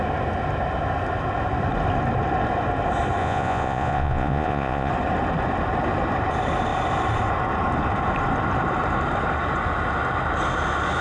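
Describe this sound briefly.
Steady drone of a boat's engine and propeller carried through the water, heard underwater through the camera housing.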